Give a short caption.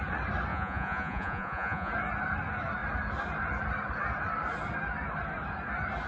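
A large flock of geese honking together in a dense, continuous chorus, no single call standing out.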